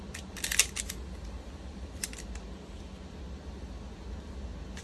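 Light metal clicks and rattles of wire ski-brake arms being worked into a Look Pivot binding heel piece: a quick cluster of clicks near the start, a few more about two seconds in and a single click near the end, over a steady low hum.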